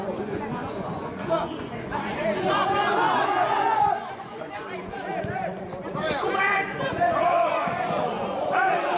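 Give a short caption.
Players and spectators shouting and calling over one another on a football pitch.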